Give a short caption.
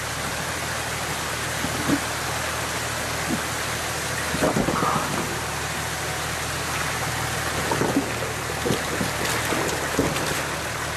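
Mountain stream water rushing over rocks and broken concrete slabs.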